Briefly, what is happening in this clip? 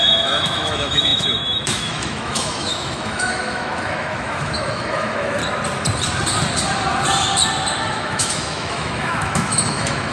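Indoor volleyball rally in a large sports hall: the ball being served and struck, sharp hits and shoe sounds on the court, with players and spectators calling out.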